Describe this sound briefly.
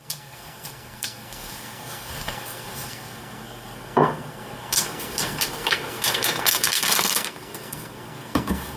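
Kitchen clatter of pots, pans and utensils at a stove: a sharp knock, a run of quick clicks and clinks.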